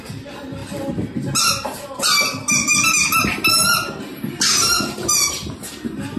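Shiba Inu–Shih Tzu mix puppy giving a run of about seven short, high-pitched yips during a burst of excited play.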